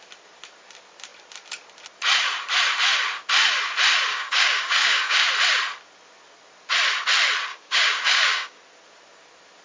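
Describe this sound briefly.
Small electric screwdriver with a 2.0 mm hex bit running in short bursts, driving the screw that holds the steering link's rod end to a brass steering knuckle. There are a few light clicks first.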